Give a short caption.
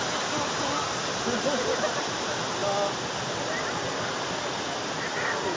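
Steady rush of falling and flowing water from a waterfall and its shallow stream, with a few faint voices calling in the background.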